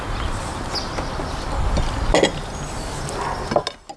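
Open-air ambience with a low rumble, and two sharp clicks of tableware at the table, the louder about two and a half seconds in, the other near the end.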